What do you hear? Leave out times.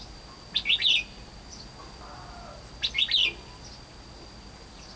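Red-whiskered bulbul calling.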